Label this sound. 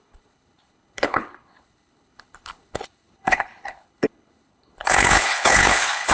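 power tool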